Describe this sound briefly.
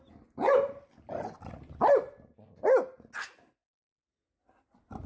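Pit bull barking in play.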